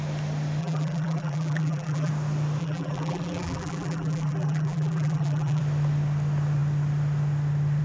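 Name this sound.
boat engine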